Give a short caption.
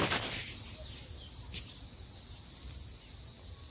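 Steady high-pitched insect chorus.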